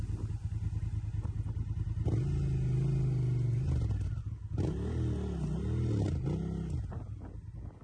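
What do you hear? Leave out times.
Adventure motorcycle engine running at idle, with several short rev blips that rise and fall in pitch as the rider works the bike through thick brush. The bike is stuck on a trail too narrow to turn around on.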